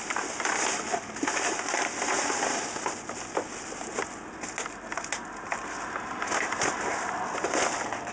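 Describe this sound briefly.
Paper mailing bag and plastic wrapping crinkling and crackling as they are handled and unwrapped, with many sharp crackles scattered throughout.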